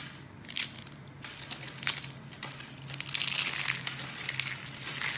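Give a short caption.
Thin, dry slices of soap crushed and crumbled by hand into small flakes: crisp crackling crunches that come and go in bursts.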